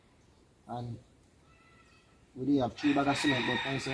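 A pause with only a brief voiced sound about a second in, then a man's voice talking loudly from about two and a half seconds in.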